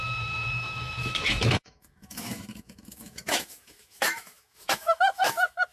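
A steady hum with a thin high whine, then a quick clatter of knocks about a second in as a cat leaps off a cluttered desk. After that come scattered taps and knocks, and near the end a fast run of short pitched sounds that rise and fall.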